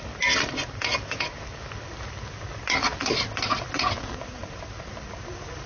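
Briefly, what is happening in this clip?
Cooking utensil clinking and scraping against a pot while crabs are stirred in it.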